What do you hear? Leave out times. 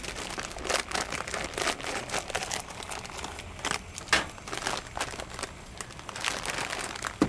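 Instant-noodle packets crinkling as they are handled, in irregular rustles and clicks.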